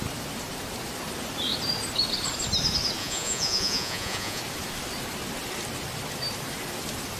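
Steady outdoor wind noise with a low rumble, and a songbird giving a quick run of high chirping notes starting about one and a half seconds in and lasting about two seconds.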